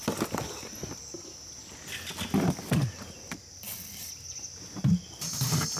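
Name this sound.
insects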